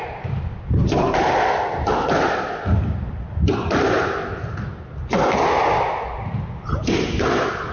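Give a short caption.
Squash rally: the ball cracking off rackets and court walls in a quick run of sharp hits, each echoing in the enclosed court.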